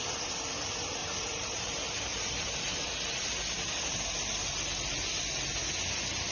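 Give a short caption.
Muddy rainwater gushing steadily through a steel-rod grate into a road culvert, with rain falling on the water.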